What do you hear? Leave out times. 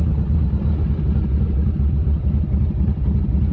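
1999 Harley-Davidson Fat Boy's 1340 cc Evolution V-twin running under way, a steady low, loud exhaust note heard from the rider's seat.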